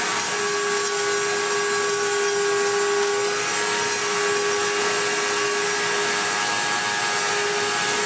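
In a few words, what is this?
router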